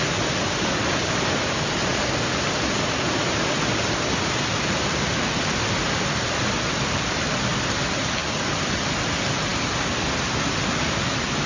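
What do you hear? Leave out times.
Floodwater rushing down a street in a fast, turbulent torrent: a steady, loud rush of churning water that does not let up.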